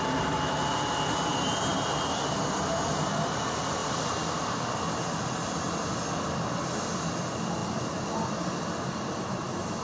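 Embraer ERJ 170 jet taxiing away under its twin turbofans: a steady jet roar with a high whine that dies out in the first couple of seconds, the whole sound slowly fading as the aircraft moves off.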